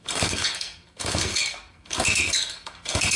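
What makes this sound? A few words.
pit bike engine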